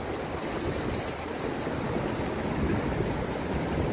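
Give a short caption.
Rain falling steadily on the surface of a koi pond, heard as an even, continuous hiss of water.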